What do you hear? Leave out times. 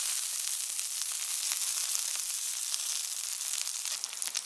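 Courgette slices frying in hot rapeseed oil. A sizzle starts suddenly as the first slice goes into the pan.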